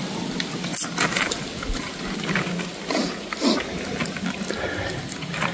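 Woven plastic sack full of apples rustling and crinkling as its neck is gathered and tied by hand, with scattered small clicks and one sharp snap a little under a second in.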